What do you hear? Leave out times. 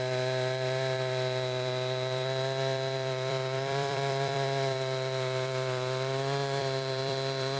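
Two-stroke Chinese-clone chainsaw running at full throttle while cutting through a log, its pitch steady apart from a couple of brief dips under load.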